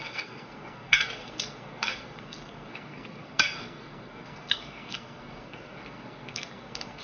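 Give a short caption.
Eating sounds.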